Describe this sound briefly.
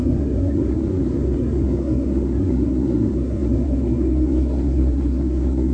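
Boeing 757-200's jet engines running steadily, heard inside the passenger cabin: a loud, constant drone with a low rumble and several steady hums, with no change in pitch or level.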